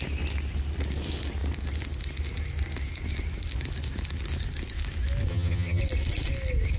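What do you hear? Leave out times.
A burning welcome mat crackling faintly with scattered small ticks, while birds call repeatedly in the background.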